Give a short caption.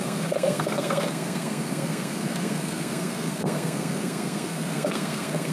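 Hand handling wet yellow bait mix in a plastic bowl: faint wet sounds and small clicks.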